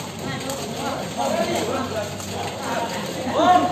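Several people's voices talking and calling out, with a loud call near the end.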